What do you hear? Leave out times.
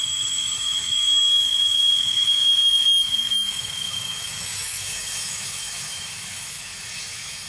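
Freight train's container wagons passing on a curve, their wheels giving a loud, high-pitched squeal.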